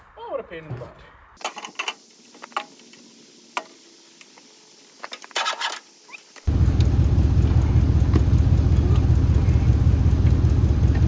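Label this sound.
bulldozer engine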